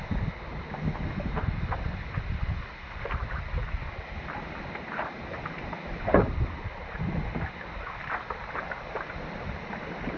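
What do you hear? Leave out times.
Stand-up paddle strokes dipping and pulling through calm water, with water lapping around the board, under low gusts of wind on the microphone.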